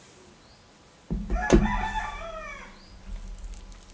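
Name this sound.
rooster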